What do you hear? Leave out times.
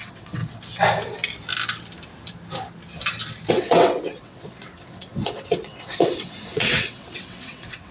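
Handling noise from a plastic electrical box and Romex cable: scattered clicks, scrapes and rustles as the cable is worked through the box's opening.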